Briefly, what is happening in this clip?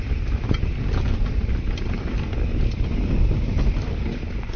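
Trail noise from an e-mountain bike riding down a rocky singletrack: tyres rolling and crunching over loose stone and sand under a steady low rumble of wind and vibration on the camera.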